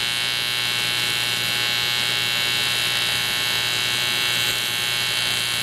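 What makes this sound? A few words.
TIG welder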